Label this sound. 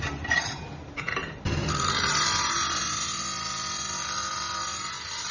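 grinding wheel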